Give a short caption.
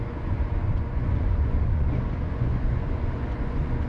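Road traffic.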